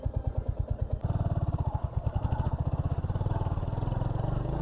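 Royal Enfield Hunter 350's single-cylinder engine running at low revs with a steady, even beat while riding slowly over a rough dirt track. About a second in the sound cuts abruptly to a closer, fuller engine sound.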